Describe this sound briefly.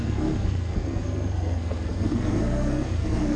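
ATV engine running under changing throttle, its pitch rising and falling as the machine works along the trail.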